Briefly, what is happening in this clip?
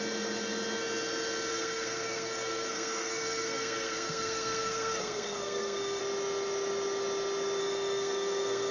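High-speed electric motor running steadily with a strong hum, like a vacuum or power tool.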